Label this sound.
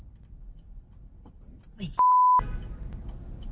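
censor bleep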